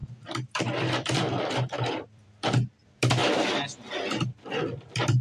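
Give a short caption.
Tech Deck fingerboard wheels rolling and clacking across a tabletop, in a run of short rumbles and sharp taps from pushes, flicks and landings, broken by a couple of brief pauses.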